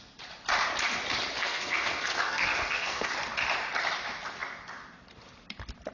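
Audience applauding. The clapping starts sharply about a second in, holds for about four seconds, then dies away into a few last claps.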